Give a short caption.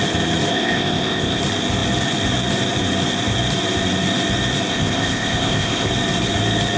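Pégas ZPE-SRP14CE fine-cut bandsaw running steadily with a whine carrying several high steady tones, its narrow blade cutting a small wooden rabbit blank.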